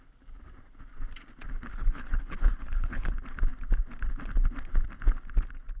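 Footsteps of someone running across grass, thumping about three times a second, with the camera jostling and wind buffeting the microphone. The sound grows loud about one and a half seconds in and cuts off suddenly near the end.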